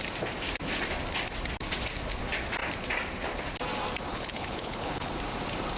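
A large building fire burning, with a dense, continuous crackling over a steady rushing noise; the sound drops out very briefly a few times.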